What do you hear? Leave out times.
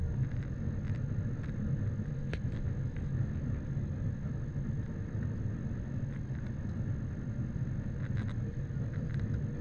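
Airliner cabin noise heard at a window seat: the jet engines and the airflow over the fuselage and extended flaps make a steady, even rumble during the descent on approach, with a faint steady hum above it.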